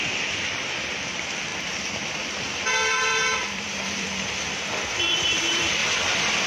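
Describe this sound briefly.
Steady hiss of heavy rain and car tyres on a wet street.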